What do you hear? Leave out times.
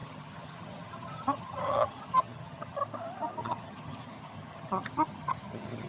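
Flock of hens clucking, with clusters of short calls repeating throughout as they feed on corn cobs.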